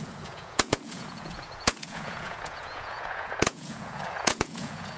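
Shotgun blasts from a pigeon shoot: about seven sharp shots in quick, uneven succession, some in close pairs.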